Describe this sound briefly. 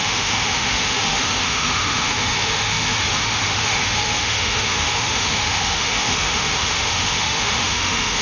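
Vertical band sawmill running steadily, its blade ripping lengthwise through a large mahogany log to cut boards: a loud, even mechanical noise with a low motor hum beneath it.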